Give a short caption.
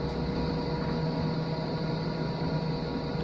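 Pacific National diesel-electric freight locomotives approaching with a freight train, their engines running with a steady hum.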